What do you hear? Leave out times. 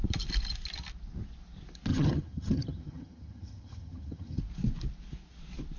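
Scattered knocks, clicks and light metallic rattles of fishing gear being handled in a kayak, over a low rumble of wind on the microphone.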